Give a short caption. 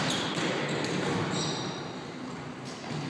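Floorball play in a gym hall: sticks clacking on the plastic ball and running feet on the hard floor, echoing in the large room.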